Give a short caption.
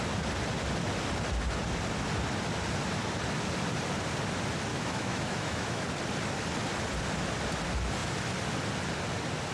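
Rushing white water from the rapids below a dam, a steady, dense roar of churning water with a few brief low thumps.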